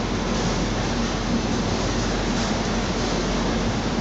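Citrus grading and packing line machinery running, with conveyors and sorting gear making a steady, loud mechanical noise and a low hum underneath.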